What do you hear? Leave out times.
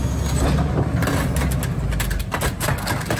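CNG McNeilus rear-loader garbage truck running with a low rumble.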